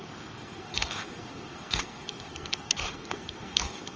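Ferro rod (fire steel) scraped hard with a striker about four times, a second or so apart, throwing sparks into a twine tinder bundle until it catches.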